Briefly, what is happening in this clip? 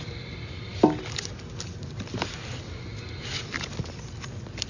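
Shrink-wrapped vinyl record sleeves being flipped through in a bin: several sharp clacks and plastic rustles as the sleeves knock against each other.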